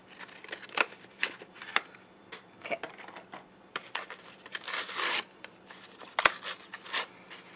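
Hobby knife cutting and scraping into a thick cardboard backing card, then the card being torn open by hand. A few sharp clicks, and a longer scratchy stretch a little past halfway.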